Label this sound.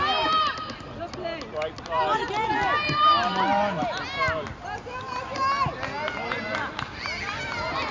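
shouting voices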